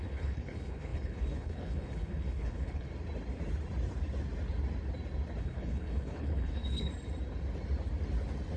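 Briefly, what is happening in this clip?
Freight cars of a Norfolk Southern mixed manifest train rolling past.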